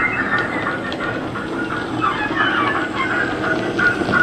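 Model USA tank locomotive's Loksound 5 micro sound decoder playing steam locomotive sounds through the model's small speaker as it runs, with wavering high tones and faint clicks.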